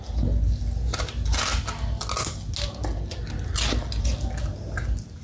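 Pomeranian puppy chewing pieces of rusk, with irregular sharp crunches as it bites down.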